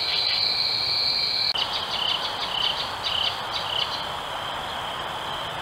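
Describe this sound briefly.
Crickets chirping in a steady high trill.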